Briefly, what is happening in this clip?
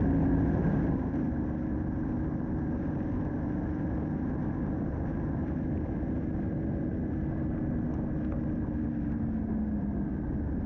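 Yamaha MT-07's parallel-twin engine heard from the bike while riding at low speed.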